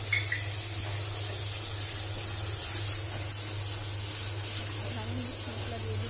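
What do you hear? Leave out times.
Spice paste in mustard oil sizzling steadily in a nonstick frying pan as it is fried down (kasha) and stirred with a wooden spatula, with a few brief scrapes and knocks of the spatula against the pan. A steady low hum runs underneath.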